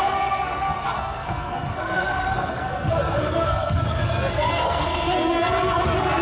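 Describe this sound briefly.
Basketball being dribbled on a hardwood gym floor during a game, with repeated thumps, under players' voices calling out. The sound echoes in a large hall.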